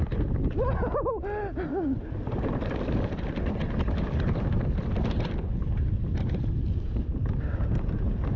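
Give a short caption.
Wind rushing over the microphone of a mountain bike's handlebar camera, with tyre noise on a dirt trail and frequent sharp rattling clicks from the bike over bumps.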